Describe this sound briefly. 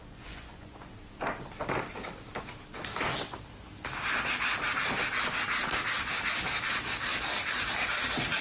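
A flat white tool rubbed back and forth over the protective paper film of a diamond-painting canvas, pressing the film back onto the adhesive.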